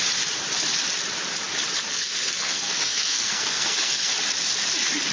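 Rushing river water, a steady loud rush with no break.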